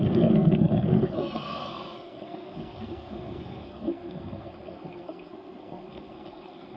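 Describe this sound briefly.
Scuba diver breathing through a regulator underwater.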